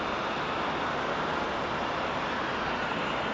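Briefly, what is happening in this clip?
Three Garrett TFE731 turbofan engines of a Dassault Falcon 900 running at taxi power, giving a steady jet whine.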